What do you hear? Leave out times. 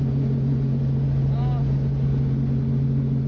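Helicopter cabin noise heard from inside the cockpit: a loud, steady drone of engine and rotor with a strong low hum.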